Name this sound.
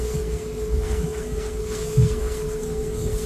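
hum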